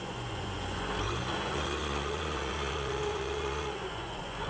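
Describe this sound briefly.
Diesel farm tractor engine running while it pushes soil with a front blade.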